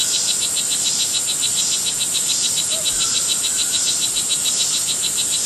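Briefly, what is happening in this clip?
Rainforest chorus of insects trilling steadily at a high pitch.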